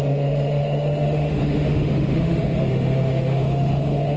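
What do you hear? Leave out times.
Onboard sound of a Yamaha R6 sportbike's inline-four engine under way, with wind rushing past.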